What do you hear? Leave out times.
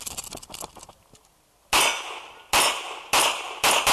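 1911-style single-stack pistol firing a course of fire.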